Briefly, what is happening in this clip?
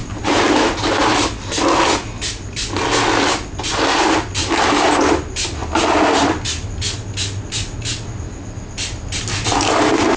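Hand trigger spray bottle squeezed over and over, a long run of short hissing squirts, some quick in succession and a few longer, with brief pauses between runs, spraying onto a plastic safety helmet.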